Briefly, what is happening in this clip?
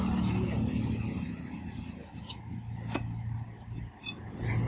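Motor vehicle engines running close by, a steady low hum that swells and fades several times as traffic passes. A few sharp knocks, a cleaver striking a wooden chopping block, stand out now and then.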